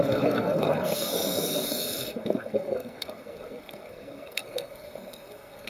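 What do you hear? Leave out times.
Scuba diver breathing through a regulator underwater.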